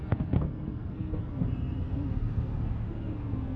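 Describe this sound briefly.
Aerial fireworks shells bursting.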